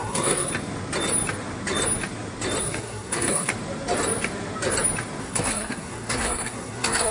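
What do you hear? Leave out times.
Laminated pouch making machine running.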